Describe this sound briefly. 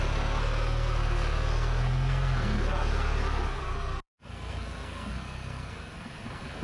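Mahindra Thar's engine running as the 4x4 is driven along a rough, muddy forest track.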